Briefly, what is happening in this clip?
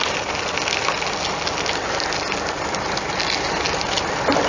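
Steady vehicle noise.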